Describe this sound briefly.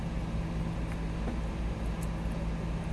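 Steady low mechanical hum over a constant rumble, holding one pitch throughout, with a few faint ticks.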